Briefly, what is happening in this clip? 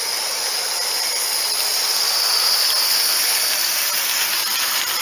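Live-steam garden-railway model steam tram running with a string of wagons, its steady hiss of escaping steam and the rattle of small wheels on the track swelling and fading as it passes near.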